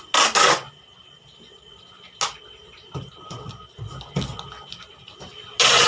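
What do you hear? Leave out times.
Packing tape being pulled off the roll and pressed onto a cardboard box: several short rasping pulls.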